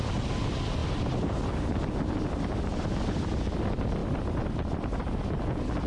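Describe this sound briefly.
Steady wind buffeting the microphone over the rush of a motor yacht's bow wave and spray along the hull at planing speed.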